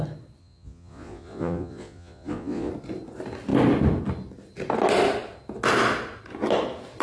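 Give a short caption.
Hose and cordless pressure-washer gun being packed into a Miniko hard plastic carrying case: handling noise and light plastic knocks.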